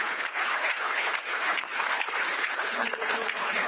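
Audience applauding: a steady, loud clatter of many hands clapping.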